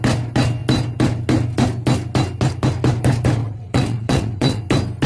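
Cobbler's hammer striking in a steady run, about three blows a second, each with a short metallic ring, while heel blocks are being fixed to a shoe.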